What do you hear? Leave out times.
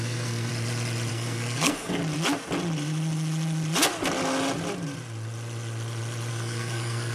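Apollo Intensa Emozione's naturally aspirated V12 idling steadily through its exhausts.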